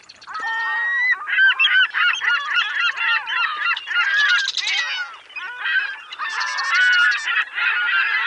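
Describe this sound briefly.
A flock of birds calling loudly.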